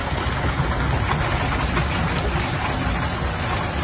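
Hailstones pelting down onto an asphalt street: a steady hiss of hail with a few sharper ticks of individual stones striking, over a low rumble.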